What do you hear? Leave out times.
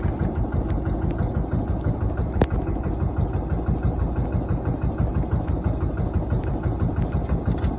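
Small fishing boat's engine running steadily with an even, fast low throb, and a few sharp clicks over it.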